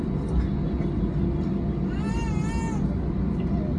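Steady low rumble inside the cabin of an Airbus A320 taxiing after landing, the engines and rolling wheels heard through the fuselage. A single drawn-out voice sound cuts in about two seconds in.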